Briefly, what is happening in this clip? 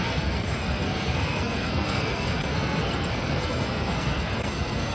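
Heavy storm surf crashing and churning against rocky cliffs, a steady roar of breaking waves and foaming water, with wind rumbling on the microphone.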